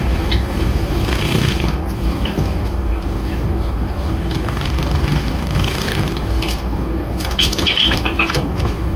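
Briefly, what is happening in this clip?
Pet Java sparrows chirping in a few short bursts of quick, high chirps, with faint room noise between.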